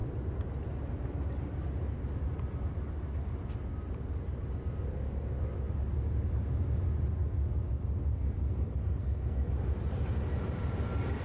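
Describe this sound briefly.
Two Amtrak GE Genesis diesel locomotives hauling a passenger train approach and pass close by, a deep engine and rail rumble that grows louder as they near.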